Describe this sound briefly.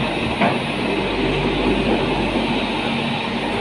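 Bottle shrink-sleeve machine running: a steady mechanical hum and rattle from its motor and conveyor, with a few sharp clicks and knocks as bottles are set on and taken off the conveyor pucks.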